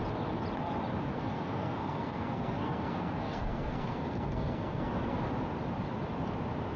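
Steady outdoor traffic noise, a continuous rumbling hiss of passing vehicles with a few faint high chirps.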